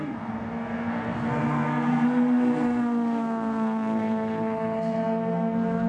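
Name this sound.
race car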